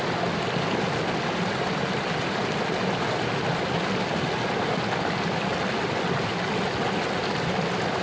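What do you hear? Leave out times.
Water rushing and splashing down a small rocky cascade, a steady, close, full rush.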